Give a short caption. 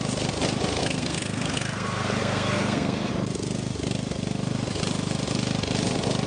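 Riding lawn mower engine running steadily, with a dense rattling clatter over a low hum.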